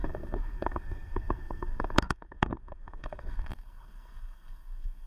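A rapid run of sharp clicks and knocks over a low rumble. From about three and a half seconds in it gives way to a quieter steady wind rumble on the microphone out on the water among paddled kayaks.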